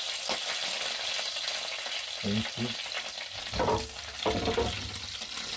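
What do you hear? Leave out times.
Meat sizzling steadily in hot oil in a nonstick frying pan on an electric hotplate, with a few sharp clicks of metal tongs against the pan as pieces are turned and lifted.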